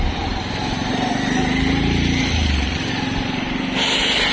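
A motorcycle engine passing on the road, its note swelling and then fading about one and a half seconds in. Near the end comes a loud rush of noise with a few low thumps.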